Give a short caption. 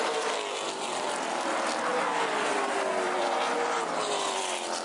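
A field of late model stock cars running at race speed, several V8 engines at once. Their pitch rises and falls over and over as cars come by and move away.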